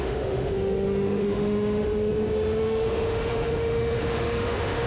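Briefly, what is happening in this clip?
Motorcycle engine heard on board while riding.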